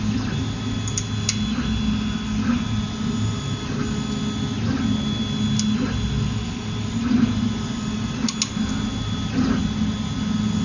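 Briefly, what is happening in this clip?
Filament 3D printer running mid-print: a steady mechanical hum from its stepper motors and fans as the print head traverses the gantry.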